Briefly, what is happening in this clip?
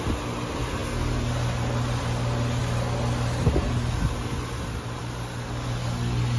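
Outdoor air-conditioner/heat pump condensing unit running, giving a steady low hum from its compressor over the rush of its condenser fan.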